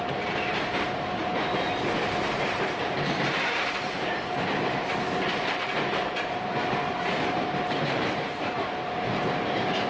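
Bombardier T1 subway train running through a tunnel, heard from inside the car: a steady rumble and rush of wheels on rail with irregular clicks over the track, and a steady whine running under it.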